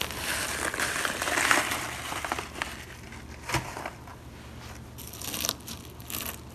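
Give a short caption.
Hands squeezing and poking a thick slime packed with small pebbles, making crunchy crackling and popping noises.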